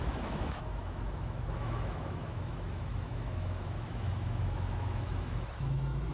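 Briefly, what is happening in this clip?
Steady low background rumble like distant traffic, with abrupt jumps where the footage is cut.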